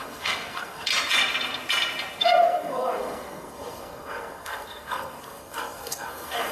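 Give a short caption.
A dog barking in short, irregular bursts while running, mixed with a woman's brief called commands.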